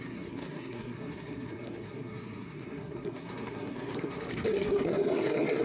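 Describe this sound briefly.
Black embossing pen tip scratching and rubbing on textured watercolor paper while coloring in a butterfly's body, faint.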